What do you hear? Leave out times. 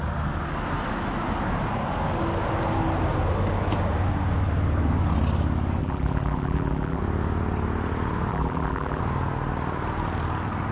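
Heavy rotator tow truck's diesel engine running under hydraulic load, its pitch stepping up and down as the boom winch lifts the front of a wrecked dump truck.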